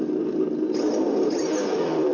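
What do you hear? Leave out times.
Simulated engine sound from a G.T.POWER RC sound and light module, played through its small loudspeaker.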